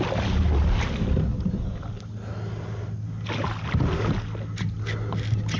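Hooked snook thrashing and splashing at the water's surface: two spells of splashing, one at the start and one about three seconds in. About three and a half seconds in there is a sharp knock, followed by a few light clicks.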